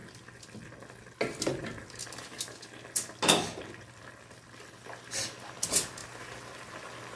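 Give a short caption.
Wooden spatula stirring chicken and green papaya pieces in an aluminium pot, with scattered knocks and scrapes against the pot's sides over a faint steady sizzle from the pot.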